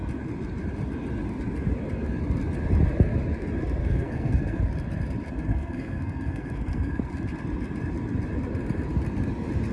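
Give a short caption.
Road noise from a moving vehicle: a steady, heavy low rumble with a faint steady whine above it.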